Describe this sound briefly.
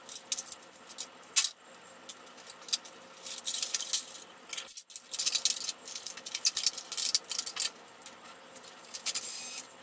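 Hard plastic and metal parts of a Brother inkjet printer/scanner clicking and clinking as they are handled and pulled apart.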